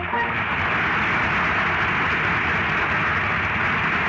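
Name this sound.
applause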